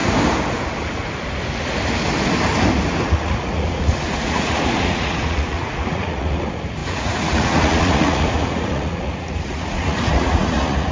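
Sea waves washing in on the shore, the sound swelling and falling every two to three seconds, with wind buffeting the microphone.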